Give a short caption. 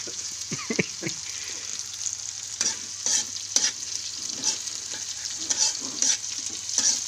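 Crickets and sliced onions frying in oil in a pan, a steady sizzle, with a metal spatula repeatedly scraping and clicking against the pan as they are stirred.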